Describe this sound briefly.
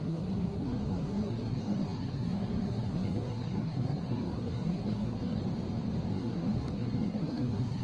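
Steady cabin noise inside an Airbus A380-800 in its climb: engine and airflow noise, strongest low down.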